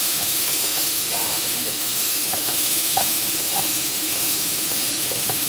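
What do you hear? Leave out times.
Long beans, tomato and potato sizzling steadily in oil in a nonstick wok while a wooden spatula stirs and scrapes them.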